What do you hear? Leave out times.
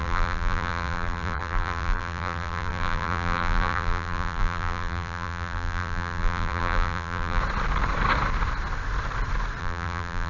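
Car driving slowly on a gravel road, heard from inside the cabin: a steady low rumble of engine and road, with a constant hiss of tyres on the gravel.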